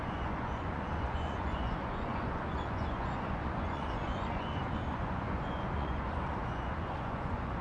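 Steady outdoor ambience: a constant hum and hiss like distant road traffic, with faint short chirps scattered through it.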